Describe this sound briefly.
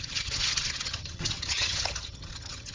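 Small plastic sachets of diamond-painting drills crinkling and rustling as they are handled, with scattered light clicks.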